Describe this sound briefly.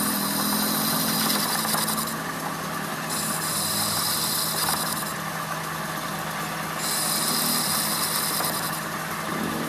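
Metal lathe running steadily with the workpiece spinning in the chuck while the tool bit cuts metal.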